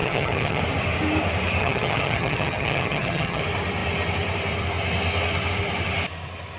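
Preet combine harvester's diesel engine and threshing machinery running steadily as it works through standing crop. About six seconds in, the sound drops suddenly to a quieter, duller hum.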